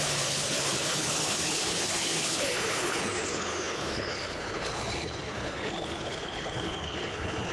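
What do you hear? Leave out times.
International Harvester 1066 pulling tractor's turbocharged diesel engine running flat out under load on a pull.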